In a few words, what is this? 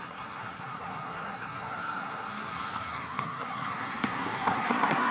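ambient noise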